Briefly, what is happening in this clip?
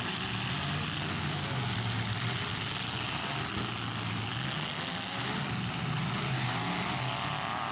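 Several demolition-derby pickup trucks' engines running and revving at once, their pitches rising and falling as they drive and push against each other.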